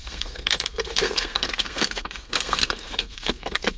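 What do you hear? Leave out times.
Close-miked handling of a bag of shell-on macadamia nuts.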